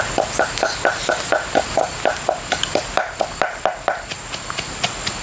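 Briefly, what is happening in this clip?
Wooden pestle pounding in a wooden mortar.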